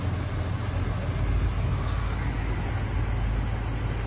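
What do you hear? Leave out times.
Heavy military vehicle engines running at idle in a steady low drone.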